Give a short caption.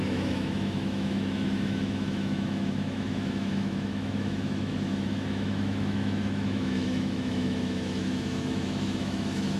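Demolition excavator's diesel engine running under changing load while its hydraulic grab crushes and tears apart the brick and timber of an old house.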